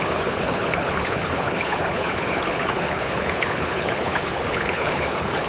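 Steady running water, an even hiss with a few faint ticks.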